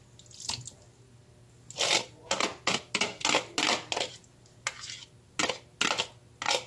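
Drained beans being tapped and scraped out of a plastic strainer into a glass mixing bowl: a quick run of sharp clicks and knocks of plastic and utensil against glass, starting about one and a half seconds in and going on for several seconds.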